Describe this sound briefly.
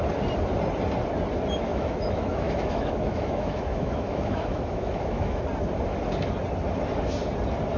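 Vintage BMT Standard subway car running at express speed through the tunnel: a loud, steady rumble of wheels on rail and the old car body.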